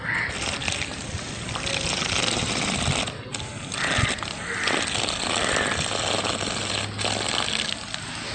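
Small hand-held DC motor spinning a miniature cultivator tine through dry soil, faint, with the hiss of flung dirt.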